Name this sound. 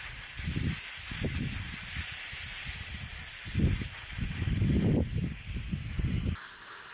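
pressure cooker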